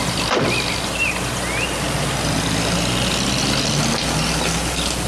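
A car door shuts once, sharply, about half a second in, over a low steady rumble, with a few faint bird chirps early and a small click near the end.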